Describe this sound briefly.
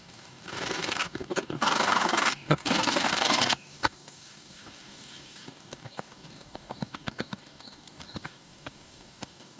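Hands working bamboo sticks and earth: scattered knocks and taps of bamboo.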